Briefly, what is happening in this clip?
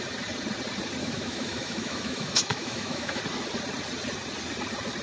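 A steady low mechanical hum.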